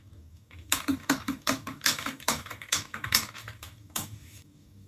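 Metal spoon stirring a tall glass of iced drink, clinking rapidly against the glass and ice cubes. The clinking starts about a second in, runs for about two and a half seconds, and ends with one last clink.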